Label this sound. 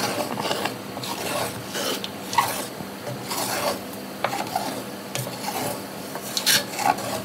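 spatula stirring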